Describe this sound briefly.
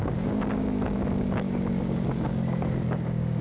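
Kawasaki Ninja 250 FI parallel-twin engine through an Akrapovic slip-on exhaust, heard close to the muffler.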